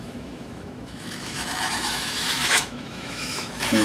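Knife blade slicing through a sheet of magazine paper to test the edge's sharpness: a rasping cut of about a second and a half that ends in a sharp snap as the blade clears the paper. A brief vocal sound follows near the end.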